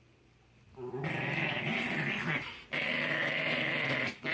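Yorkshire terrier growling continuously in rough play, starting about a second in with two brief pauses. It is play growling, not aggression.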